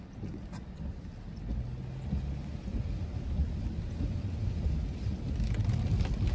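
Rain hitting a car's windshield and body as heard from inside the cabin, over a low rumble of the car driving on a wet road. It grows louder from about three seconds in.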